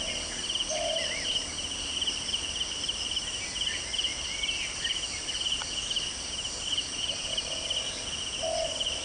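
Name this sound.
insects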